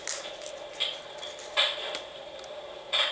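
A handful of short rustles and scrapes as a small silver pocket microscope is drawn out of its soft black case, over a steady background hum.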